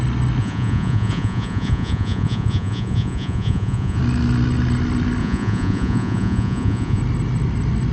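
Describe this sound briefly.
Komatsu bulldozer's diesel engine running steadily.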